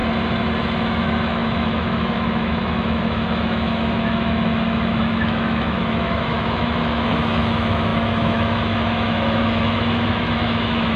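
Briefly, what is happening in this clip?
Hyundai wheeled excavator's diesel engine running steadily under hydraulic load while it digs and swings.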